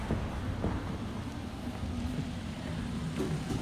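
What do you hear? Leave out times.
City street background noise.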